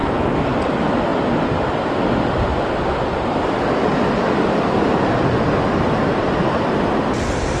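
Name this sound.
weir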